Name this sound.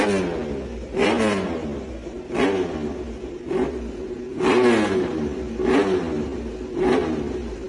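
motorcycle engine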